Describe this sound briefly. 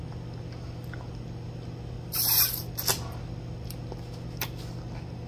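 A knife scraping frosting against the rim of a plastic frosting tub.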